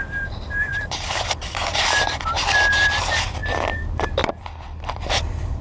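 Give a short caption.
A man whistling a tune in short held notes, over rustling and handling noise.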